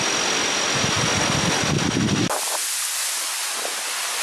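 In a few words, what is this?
marker pen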